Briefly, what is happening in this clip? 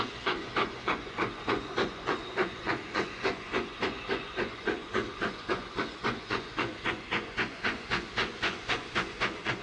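A GWR Modified Hall two-cylinder 4-6-0 steam locomotive pulling away under load. A hiss of steam comes first.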